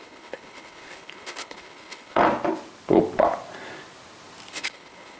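Handling noises from a Zippo lighter and a lighter-fluid can during a refill: a click at the start, a cluster of louder knocks and scrapes about two and a half seconds in, and one more click near the end.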